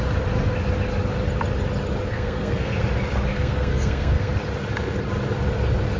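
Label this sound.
motor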